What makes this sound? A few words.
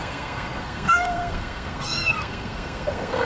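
cat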